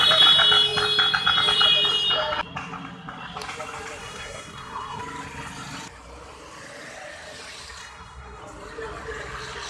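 A loud, high pulsing tone that cuts off abruptly a few seconds in, followed by quieter sound of scooters and motorcycles riding past, with voices.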